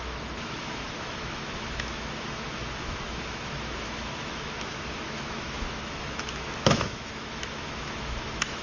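Pliers working a small power board free from an Apple Wi-Fi unit's plastic case: scattered small clicks and one sharp snap about six and a half seconds in, over steady background noise.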